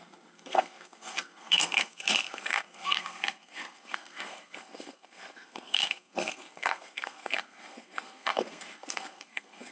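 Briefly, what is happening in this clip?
Pieces of slate being bitten and chewed close to a microphone: a run of sharp, irregular crunches with quieter chewing between them.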